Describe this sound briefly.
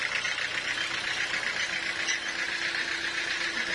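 Band sawmill's engine running steadily, idling with a fast, even knocking beat while the blade is not cutting.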